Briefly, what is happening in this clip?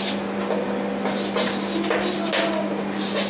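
Chalk writing on a blackboard: irregular sharp taps of the chalk stick and short scratchy strokes as letters are formed.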